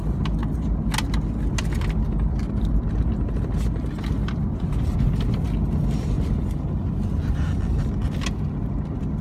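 Steady low rumble of a car driving, heard from inside the cabin, with a few sharp clicks and rattles.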